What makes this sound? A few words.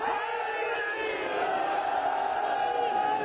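crowd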